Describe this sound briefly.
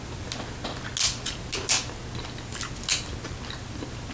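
Snow crab legs being cracked apart by hand and eaten: scattered sharp shell cracks and snaps between quieter chewing.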